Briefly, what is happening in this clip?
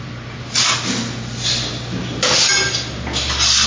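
Steel trowel scraping mortar onto the tiled wall niche: a run of short, separate scrapes and taps.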